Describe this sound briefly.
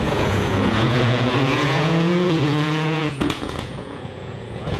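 Rally cars passing one after another at full speed, engines revving hard with quick gear changes and lifts off the throttle.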